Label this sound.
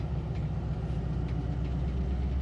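diesel locomotive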